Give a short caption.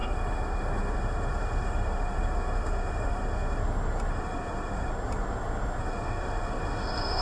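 Steady low rumble of an idling car and street traffic, heard from inside a car stopped at a light.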